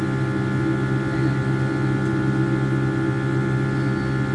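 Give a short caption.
Steady drone of a Boeing 757-300's Rolls-Royce RB211 turbofan engines heard inside the cabin in flight: an even, loud hum built of several held tones.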